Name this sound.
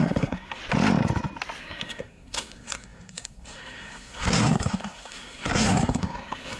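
chainsaw starter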